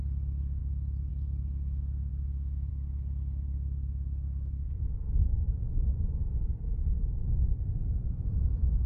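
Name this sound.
aircraft engine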